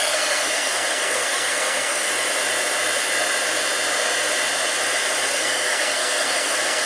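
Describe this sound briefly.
Embossing heat gun running steadily: a constant rush of blown air with a faint high whine, heating embossing powder on a stamped card to melt it.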